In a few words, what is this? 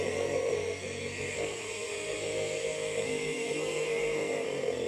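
polisher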